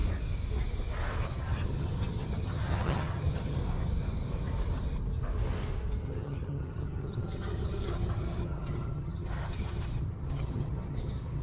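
Aerosol spray paint can hissing as paint is sprayed onto a metal roller shutter. One long continuous spray runs for the first few seconds, then a string of shorter spurts follows with brief breaks between them.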